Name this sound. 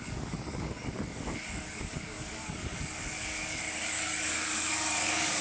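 tractor engine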